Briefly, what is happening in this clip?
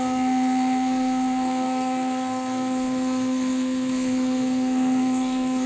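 Electric spice pulverizer grinding dried red chillies, running at full speed with a loud, steady hum at one strong pitch and its overtones.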